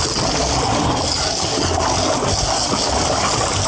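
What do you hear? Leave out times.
Garden hose pouring a stream of water into a plastic tub of bathwater, a steady gush and splash.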